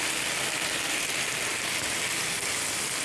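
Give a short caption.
Sausages, onions and gravy sizzling in a frying pan as the liquid goes in, a steady hiss with small scattered pops that slowly eases off.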